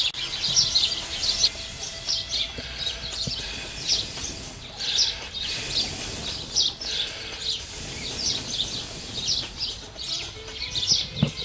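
Small birds chirping, a continual run of short high notes, with a light knock or two.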